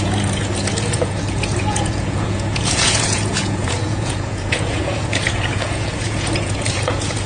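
Soaked basmati rice tipped into a pot of boiling water, splashing and pattering into the bubbling water, with a louder burst of splashing about two and a half seconds in. A steady low hum runs underneath.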